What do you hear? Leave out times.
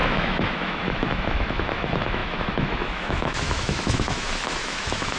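Rain falling, with single drops striking close by as irregular sharp ticks over a steady hiss.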